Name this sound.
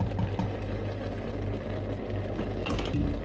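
wooden spoon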